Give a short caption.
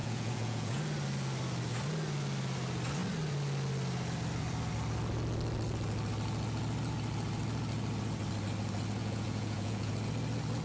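Freshly built Chevrolet 350 small-block V8 with a solid-lifter cam running steadily on an engine stand, out through headers into mufflers.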